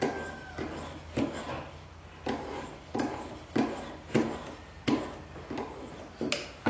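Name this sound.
knife sharpener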